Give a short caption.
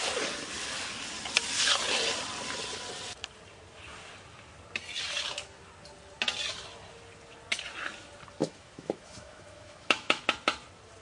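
Mutton pieces tipped into hot spice paste in a metal kadai, sizzling and frying while a spatula stirs and scrapes them against the pan.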